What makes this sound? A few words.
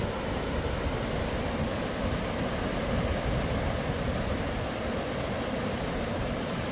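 river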